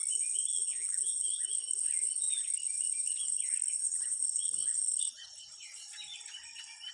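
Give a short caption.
Outdoor ambience.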